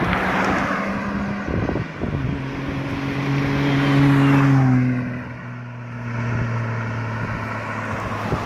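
A car drives past: its engine gets louder from behind, is loudest about four and a half seconds in, then drops in pitch as it passes and fades as it moves away.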